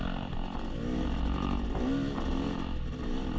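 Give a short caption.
Yamaha YZ250X two-stroke dirt bike engine being ridden on a dirt trail, its pitch rising and falling over and over with the throttle.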